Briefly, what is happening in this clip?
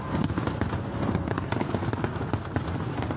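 A large fireworks display bursting continuously: a dense, unbroken stream of bangs and crackling, with crowd voices underneath.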